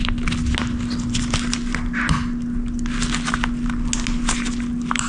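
Gloved hands handling a motorcycle's plastic wiring harness and electrical connectors: rustling with several sharp small clicks spread through.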